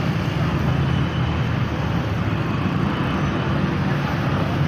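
Massey Ferguson tractor's diesel engine idling steadily.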